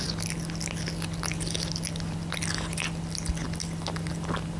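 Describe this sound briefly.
Devon Rex cat chewing tough raw duck gizzard held in a hand, with wet clicking and crunching bites in spells and quieter gaps between; the gizzard is hard for the cat to chew through. A steady low hum runs underneath.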